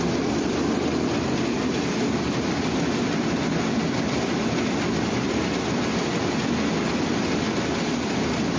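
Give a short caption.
Tractor-driven threshing machine running steadily under load, its drum beating straw fed in by hand, powered by a Sonalika DI 745 tractor's diesel engine. A loud, even drone with no change.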